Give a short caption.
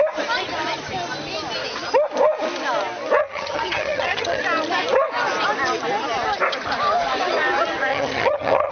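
Several Hungarian vizslas barking and yipping.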